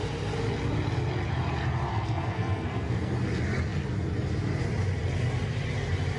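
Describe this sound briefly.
A pack of IMCA Modified dirt-track race cars with V8 engines running at racing speed around the track, loud and steady.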